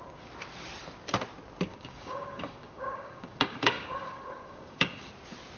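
Plastic push clips snapping into the engine undertray of a Lexus CT200h: about six sharp clicks and knocks as they are pressed home by hand, with short high whines repeating between them.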